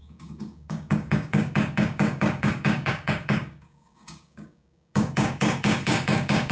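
Screwdriver tip tapped with the handle of a second screwdriver to tighten the locknut of a Romex cable connector in a metal ceiling electrical box: two runs of quick, even metal knocks, about five a second, with a pause of about a second and a half between them.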